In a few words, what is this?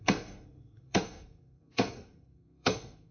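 knocking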